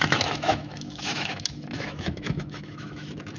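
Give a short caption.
A plastic blister pack being torn open from its cardboard backing by hand.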